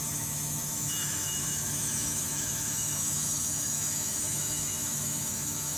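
CNC band saw running steadily as its blade cuts a curve through a thick laminated wood block. It makes a constant low hum under a steady high-pitched whine.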